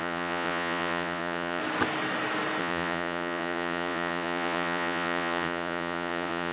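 A 1970s–80s Electrolux Ultralux canister vacuum cleaner running steadily, with the rush of air at the hose over a shag rug and a constant motor whine over it. There is one small click about one and a half seconds in.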